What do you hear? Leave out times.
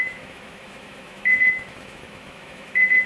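PS134 Pro air-conditioning service station beeping.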